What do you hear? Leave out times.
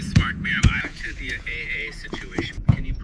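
Gravel and rock being poured from a plastic bucket and shoveled into tires.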